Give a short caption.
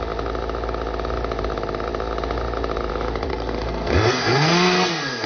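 Red Max GZ360 two-stroke chainsaw idling.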